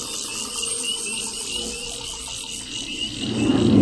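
Nature soundtrack of a Dolby Atmos demo clip: insects chirping in a fast, even rhythm, with a low swell building and growing loud near the end.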